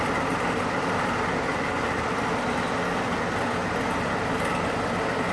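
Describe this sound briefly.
Steady whir of an electric blower running without a break, with faint scratches of a brush working through wet dog hair now and then.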